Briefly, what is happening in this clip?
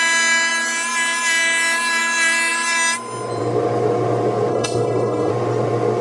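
A thickness planer cutting a board, a loud whine of many steady tones.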